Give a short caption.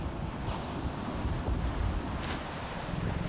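Ocean surf washing in and out with wind buffeting the microphone, a steady rushing noise with a heavy low rumble.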